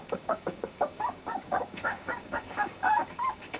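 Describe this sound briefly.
Young puppy yipping and whimpering in a quick run of short high calls.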